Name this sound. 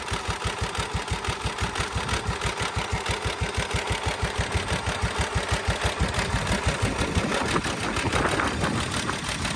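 lawn mower engine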